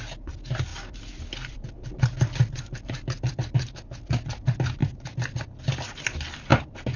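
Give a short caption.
A spoon stirring thick pancake batter of flour and matsoni in a plastic bowl.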